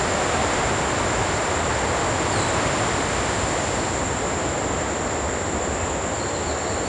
Amb tropical - Insect, waterfalls, waves Anse Des Cascades, Reunion Island
Ambient sound of the Anse Des Cascades (Reunion Island, near Sainte Rose). A natural tropical cove surrounded by waterfalls on one side, and the ocean on the other. Many insects chirping and hissing too.
Recorded with : Zoom H1 stereo mic (1st gen)